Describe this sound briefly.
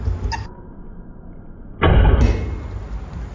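BMX bike riding on skatepark ramps, tyres rumbling over concrete and wooden ramp surfaces, with several loud knocks of the wheels hitting ramps and landing from jumps.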